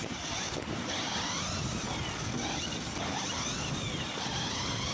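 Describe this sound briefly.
Team Associated B74.1 1/10 electric off-road buggy heard from on board: its motor and drivetrain whine rises and falls in pitch over and over as it accelerates and slows through the corners, over a steady rush of tyre and chassis noise on the carpet track.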